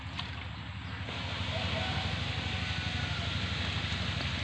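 Muddy pool water sloshing and splashing as a hand net is swept through it by someone wading, the water noise steadying into a constant wash about a second in, over a steady low rumble.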